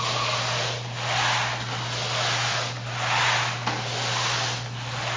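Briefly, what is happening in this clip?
Spray mop pad sliding back and forth across a hard floor.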